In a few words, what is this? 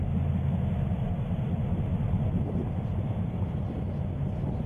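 car engine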